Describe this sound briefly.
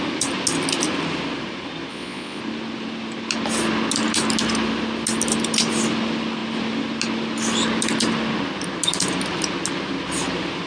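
Computer keyboard typing: sharp key clicks in irregular bursts with short pauses between.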